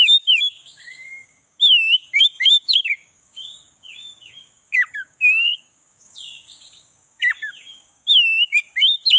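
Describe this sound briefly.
Black-breasted Oriental magpie-robin singing: short phrases of varied whistled notes that swoop up and down, with brief pauses between phrases.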